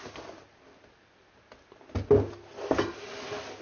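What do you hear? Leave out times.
Cardboard box being opened and a plastic child booster seat lifted out by hand: irregular rustling and scraping of cardboard flaps, with sharp knocks and a few louder thumps as the box and seat are handled and set on the table.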